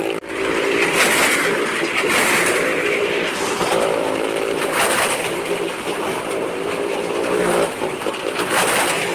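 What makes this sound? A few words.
vehicle engine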